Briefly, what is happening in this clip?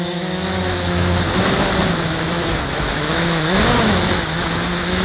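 Blade 350 QX quadcopter's four brushless motors and propellers buzzing, heard close up from the camera on board, their pitch rising and falling constantly with the throttle.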